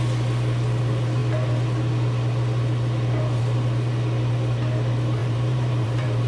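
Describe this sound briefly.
Teriyaki sauce and chicken sizzling in a cast iron skillet.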